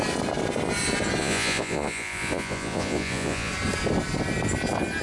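Radio-controlled model airplane's motor and propeller droning steadily in flight, fading out near the end, with wind buffeting the microphone.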